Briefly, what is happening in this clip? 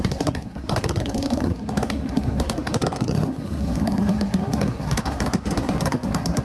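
V-twin cruiser motorcycles revved hard with flamethrower exhausts. The first bike is blipped with sharp bangs from the exhaust.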